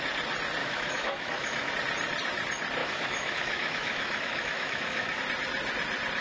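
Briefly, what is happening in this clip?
Band sawmill machinery running steadily, a continuous mechanical hum and hiss.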